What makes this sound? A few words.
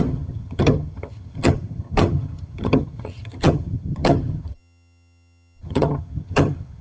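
car door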